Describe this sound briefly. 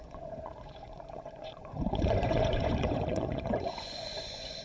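A diver breathing through a scuba regulator underwater.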